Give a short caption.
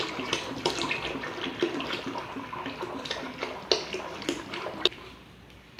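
A wooden stick stirring a lemon juice and caustic soda mixture in a plastic bucket, ticking against the side at a regular pace.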